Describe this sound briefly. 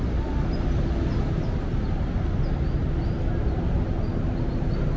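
Outdoor street ambience.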